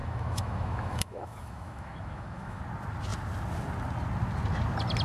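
Butane utility lighters clicking a few sharp times as they are held to the edges of a newspaper kite, over a low background noise that slowly grows louder.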